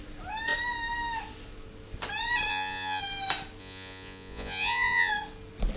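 Domestic cat whingeing for its dinner: three long meows, each rising then falling in pitch, about a second apart.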